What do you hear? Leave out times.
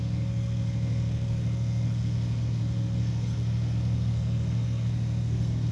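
Boom truck's diesel engine running steadily, heard from inside the crane cab.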